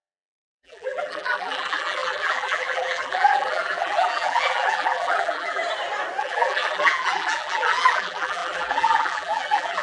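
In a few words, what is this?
laughter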